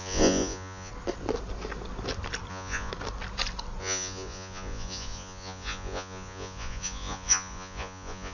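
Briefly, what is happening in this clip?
Close-miked eating sounds.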